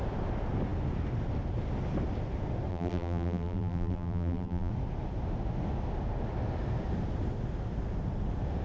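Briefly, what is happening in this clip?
Steady rumbling wind and road noise from a moving car, with wind buffeting the microphone.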